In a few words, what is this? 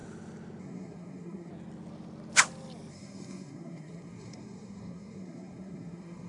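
boat engine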